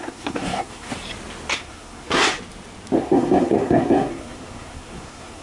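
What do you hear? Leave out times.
Walnut shells cracking by hand, with shells and pieces clattering onto a metal tray in irregular sharp clicks and cracks.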